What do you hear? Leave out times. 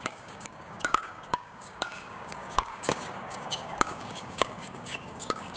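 Pickleball rally.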